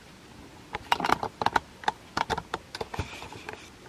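Artificial carnation stem being pushed in among the dry twigs of a grapevine wreath: a quick, irregular run of small clicks and crackles starting about a second in.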